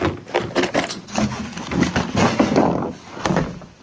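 Objects being handled and moved about on a table during setup: a rapid series of knocks, clicks and clatters.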